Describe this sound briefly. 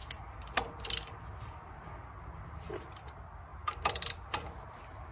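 Hand tools clicking and clinking on an injector's hold-down bolts as they are snugged down: scattered light metallic clicks.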